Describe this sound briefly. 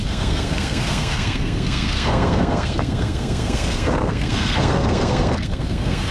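Wind buffeting the microphone over the hiss and scrape of Fels V7 Carbon 76 mm skis carving on groomed snow.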